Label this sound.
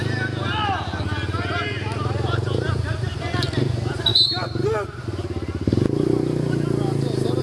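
vehicle engine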